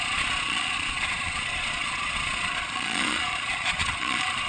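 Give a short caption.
Dirt bike engine running under way on a rocky trail, heard from on board, with the steady noise of the ride.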